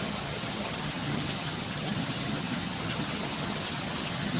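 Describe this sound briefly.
Steady rain falling, with occasional louder drops.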